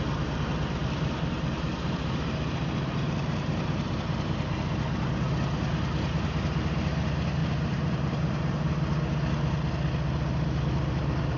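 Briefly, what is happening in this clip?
GE WDG4G diesel-electric freight locomotive passing close by under power, its engine a loud, steady low drone.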